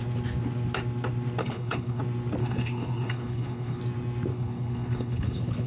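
Light clicks and scrapes of a metal spoon spreading peanut butter on bread on a plate and against the jar, over a steady low hum.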